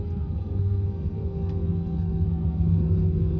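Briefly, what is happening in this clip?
Cabin sound of an Airbus A321 with CFM56 engines, slowing down after touchdown.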